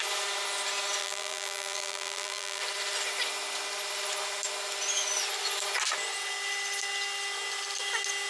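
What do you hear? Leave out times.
Sharp clicks and knocks at irregular intervals from metal marking tools and hardwood blocks being handled on a wooden workbench, over a steady hum.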